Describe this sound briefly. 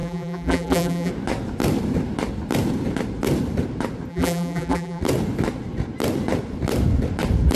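Fireworks display.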